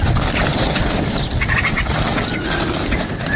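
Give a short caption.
Caged mynas and bulbuls calling.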